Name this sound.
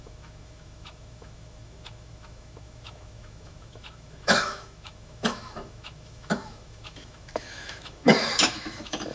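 cough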